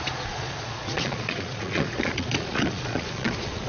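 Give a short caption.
Scattered light clicks and knocks, a dozen or so spread irregularly, over a faint steady low hum, as of objects being handled close to the microphone.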